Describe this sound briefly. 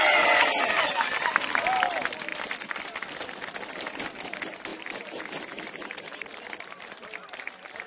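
Referee's whistle: a short peep.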